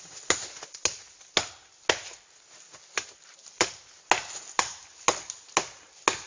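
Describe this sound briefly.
A Cold Steel Trailmaster, a heavy carbon-steel survival knife, chopping a notch into the trunk of a dead quaking aspen.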